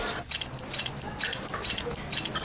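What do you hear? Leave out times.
A spinning prayer wheel ticks and clicks rapidly.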